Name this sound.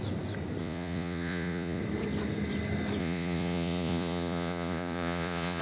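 engine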